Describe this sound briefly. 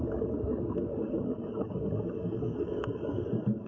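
Underwater sound heard through an action camera's waterproof housing: a steady, muffled rumble.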